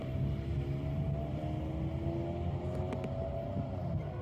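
Metrolink diesel locomotive pulling away in the distance, its engine droning over a low rumble, the pitch rising slowly as it accelerates and easing off near the end.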